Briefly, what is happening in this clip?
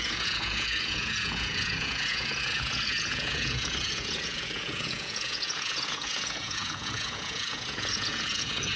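Battery-powered TOMY Trackmaster toy locomotive running on its track: the steady whir and clatter of its small motor and plastic gearbox, swelling and fading gently in level. The gearbox runs without skipping, its noisy cog replaced.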